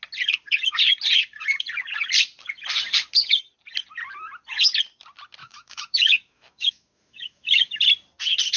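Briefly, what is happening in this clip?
Pet budgerigars chattering and warbling in phrases of quick chirps and squeaks, broken by short pauses.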